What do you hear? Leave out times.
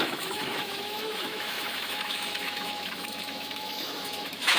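Hydraulic excavator working, its engine and hydraulics running with a steady whine while the steel bucket scrapes and digs into broken quarry stone. Rocks clatter and knock throughout.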